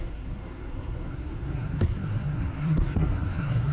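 A pencil rubbed across the surface of an inflated rubber playground ball, making a low, steady rubbing drone that builds over the first second. Three sharp taps come on the ball: one about two seconds in and two close together around three seconds.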